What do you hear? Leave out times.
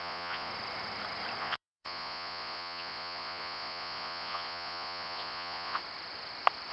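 Beaver working on a mud-and-stick dam: a few faint, sharp clicks and ticks.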